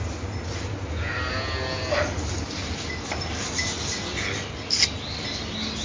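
A cow or calf lows once, about one and a half seconds in, for about a second, over a steady low rumble.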